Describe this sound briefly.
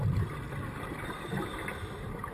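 Scuba diver breathing through a regulator underwater.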